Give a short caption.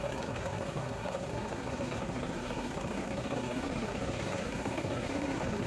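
Antique Bing vertical toy steam engine with a thick-walled, spirit-fired boiler, running steadily under steam: a fast, even mechanical clatter over a steady hum.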